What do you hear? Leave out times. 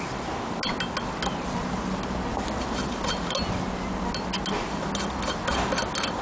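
Irregular clicks and knocks of an antique Willcox & Gibbs sewing machine's cast-iron hand crank and wooden case being handled, metal and wood knocking together at uneven intervals.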